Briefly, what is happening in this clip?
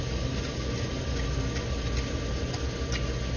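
Beef sizzling in a hot pan, an even hiss with a few faint pops, over a steady low hum and a thin steady whine.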